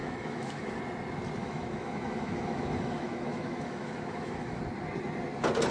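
Raw shrimp tipped from a plastic tray into a large pot of gumbo, heard as a short rush of noise about five and a half seconds in, over a steady rumbling background noise.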